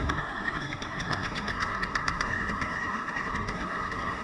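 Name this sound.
RC car engine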